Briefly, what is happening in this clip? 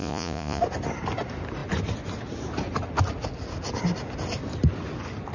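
Close handling sounds of hands and a folding knife cutting morel mushrooms out of dry, ashy forest debris.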